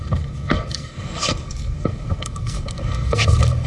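Torque converter being turned by hand in a Turbo 400 transmission's bell housing, giving four sharp metallic clicks as it rotates to line its splines and keyways up with the front pump, over a low steady hum.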